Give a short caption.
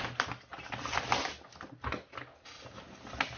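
A shipping package being torn open and its packaging handled: irregular rustling, crinkling and tearing with scattered sharp clicks and knocks.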